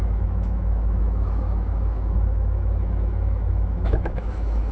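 Pliers lightly crimping a ring terminal onto a copper wire, giving a few faint clicks, one just under a second in and another about four seconds in. A steady low rumble runs underneath.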